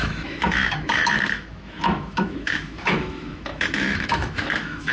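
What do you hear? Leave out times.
Metal clinks, knocks and scraping of a wrench and bolt against a pickup's rear shock absorber mount as the shock is lined up with a new shock extender and the bolt is pushed through.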